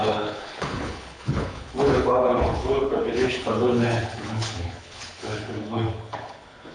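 A man talking indistinctly while working, with a scrape and knock of a laminate plank being handled about one and a half seconds in.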